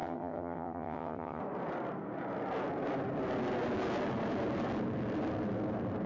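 F-16 Fighting Falcon's jet engine in afterburner, a loud rushing noise with some crackle that grows louder about two and a half seconds in.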